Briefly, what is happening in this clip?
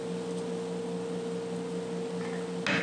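Diced chicken and onion cooking in an oiled electric skillet while stirred with a wooden spoon, over a steady low hum.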